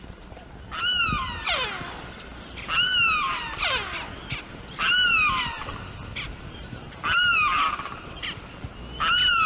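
Limpkin calling again and again, a screeching call about once every two seconds, each call rising briefly and then dropping away in pitch.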